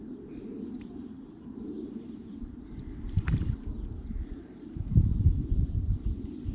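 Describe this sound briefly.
Outdoor riverbank ambience.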